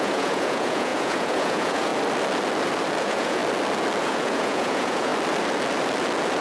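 Steady rush of wind and propeller-aircraft engine noise through an open jump door in flight, fading out near the end.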